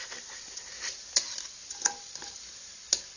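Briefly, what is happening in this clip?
Lumps of ghee melting with a faint, steady sizzle in a steel pot on a gas stove, with sharp clinks and scrapes of a metal spoon against the tin and pot scattered throughout.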